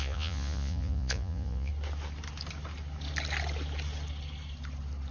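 Kayak paddle strokes: light splashes, drips and trickles of water over a steady low hum.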